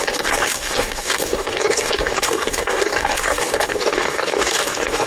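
Close-miked chewing and wet mouth sounds from eating a toasted wrap, sped up to three times normal speed, making a rapid, irregular run of sharp clicks.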